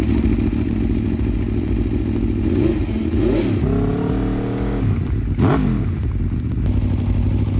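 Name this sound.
motorcycle engine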